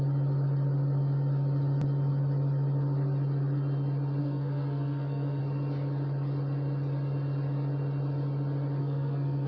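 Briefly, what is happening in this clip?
A steady low hum.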